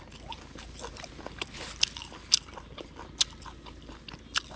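A person chewing a mouthful of Vietnamese fermented pork (thịt chua) with pork skin, rolled in a lá mơ leaf: a run of irregular chewing clicks close to the microphone, a few of them louder.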